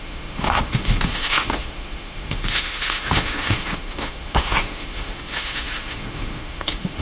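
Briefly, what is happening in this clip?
Small printed paper cards being handled one by one.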